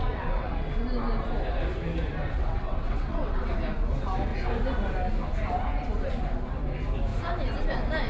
Guangming Rd., Beitou Dist. - In the restaurant
in the Yoshinoya, Ordering counter, Dialogue between high school students, Binaural recordings, Sony PCM D50 + Soundman OKM II